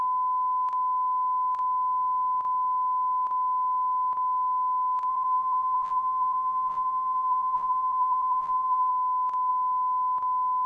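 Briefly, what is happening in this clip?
Steady test tone.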